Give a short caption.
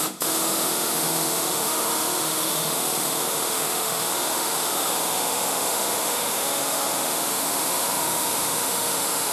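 Pneumatic air hammer with a chisel bit running flat out, rattling as it cuts through a truck's sheet-steel rocker panel.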